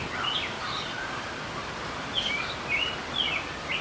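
A small songbird chirping in quick runs of short high notes, with a pause partway through, over a steady background hiss.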